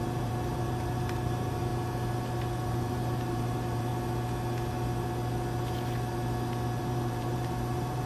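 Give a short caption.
Steady machine hum with several steady tones and no change in level, with a few faint clicks.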